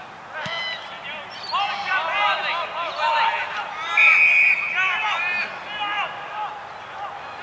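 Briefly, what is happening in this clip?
Distant shouts and calls from Australian rules footballers and onlookers across the ground, with a few short, piercing held notes rising above them.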